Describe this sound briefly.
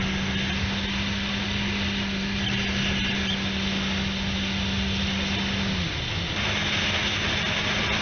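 Motorcycle riding at road speed: a steady engine hum under the rush of wind on the handlebar-mounted microphone.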